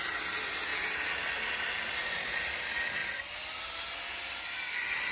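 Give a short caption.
Handheld electric angle grinder working the steel chassis rail of a truck at a crack, with a steady, loud, high grinding hiss.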